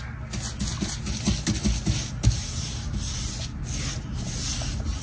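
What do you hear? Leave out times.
Short-handled paintbrush laying navy paint onto a kitchen island's painted trim and baseboard: the bristles give a soft, scratchy swish with each quick, irregular stroke, a few scrapes louder than the rest.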